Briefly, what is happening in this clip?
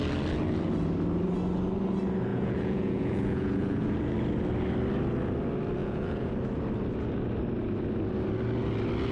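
Sand rail engine running hard under load, its pitch rising and falling as the throttle changes.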